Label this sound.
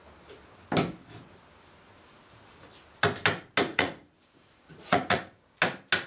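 hammer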